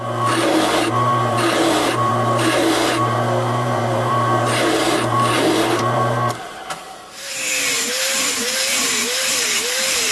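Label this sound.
angle grinder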